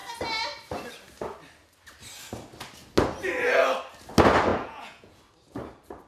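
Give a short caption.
Pro-wrestling match: wrestlers shouting and fans calling out, broken by a few thuds of bodies hitting the ring mat.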